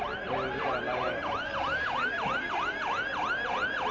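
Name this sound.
siren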